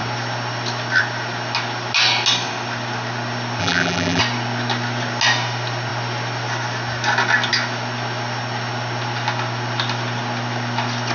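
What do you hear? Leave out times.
Soldering iron tip and copper desoldering braid working against a steel guitar tremolo claw: scattered sharp clicks and small ticks at irregular intervals.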